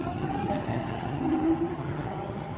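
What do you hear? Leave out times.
London Underground 1996-stock Jubilee line train pulling away from the platform.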